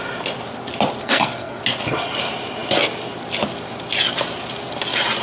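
A fork lightly tossing soft potato filling in a stainless steel mixing bowl: soft scraping and squishing with irregular clicks of the tines against the bowl.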